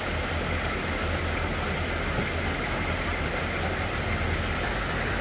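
Diesel engines of military vehicles, a Humvee and a cargo truck, running steadily at low speed while fording a flooded river, over the steady rush of the floodwater.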